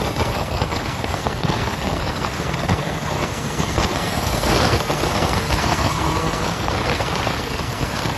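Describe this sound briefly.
Steady wind rush buffeting the microphone of a motorcycle riding at highway speed, mixed with the bike's engine and road noise.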